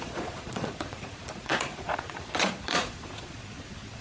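Cardboard advent calendar door being opened by hand: light rustling of card, then three sharp snaps, the last the loudest.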